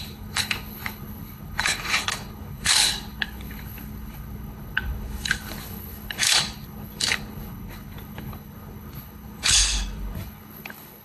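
Metal clicks and clacks from a Denix M1911A1 replica pistol being handled, with its magazine put in and its slide worked. Small clicks and a short rattle are broken by three loud, sharp clacks, about three, six and a half and nearly ten seconds in; the last has a dull thud and a brief ring.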